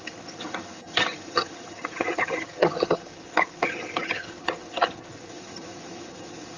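Irregular small clicks and knocks of hands, tools and parts being handled at a motorcycle engine's cylinder head, the sharpest about two and a half seconds in.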